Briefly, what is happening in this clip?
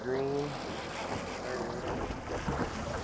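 Low background of a boat out on the water: wind and water wash over a steady low hum.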